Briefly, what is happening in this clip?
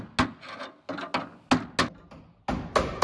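Irregular series of sharp knocks and taps, about a dozen in all, from hands and tools working cable and conduit into a metal breaker panel.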